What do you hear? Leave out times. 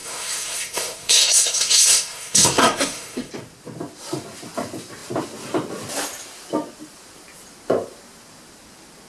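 Hand-pushed carving chisel paring very hard keyaki (Japanese zelkova) wood.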